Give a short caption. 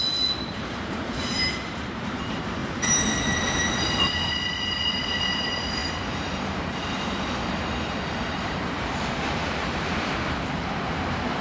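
Double-stack intermodal freight train rolling past: a steady rumble of wheels on rail, with high-pitched wheel squeal coming and going several times.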